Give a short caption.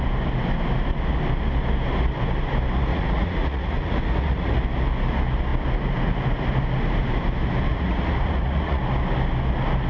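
Steady rush of air through a vertical wind tunnel's flight chamber, the airflow that holds the body-flyers up.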